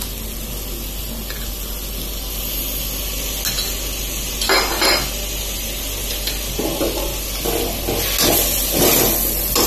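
Spiced vegetables sizzling steadily in a stainless-steel pressure cooker, with a couple of sharp clicks near the middle as curd goes in. From about eight seconds in, a ladle stirs and scrapes against the pot.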